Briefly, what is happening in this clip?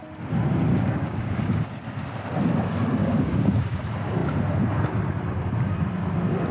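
Wind buffeting the microphone: a loud, uneven rumble that rises and falls in gusts, with short dips.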